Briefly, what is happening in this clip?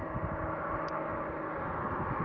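2004 VW R32's 3.2 L VR6 through a full Billy Boat exhaust, accelerating hard away and revving up through the gears.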